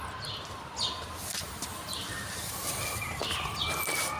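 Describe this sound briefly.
Short bird chirps with scattered sharp clicks and rustles on dry wood chips as a naked neck rooster walks and pecks at the ground.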